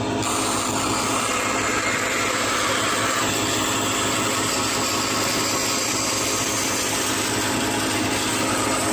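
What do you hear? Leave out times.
Band saw running steadily, its blade cutting a thin walnut blank along a curved outline.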